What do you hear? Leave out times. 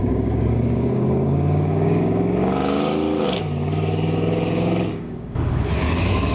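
A GMC pickup truck's engine and exhaust pulling hard as the truck accelerates, heard from inside the cab. The engine note climbs steadily and falls back at each gear change.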